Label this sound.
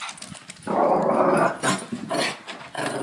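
dog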